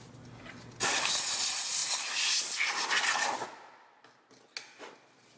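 Compressed-air blow gun hissing for about two and a half seconds, blowing milling chips off the work in the mill vise. It cuts in suddenly and tails off. A few light knocks follow.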